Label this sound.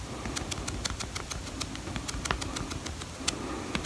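makeup sponge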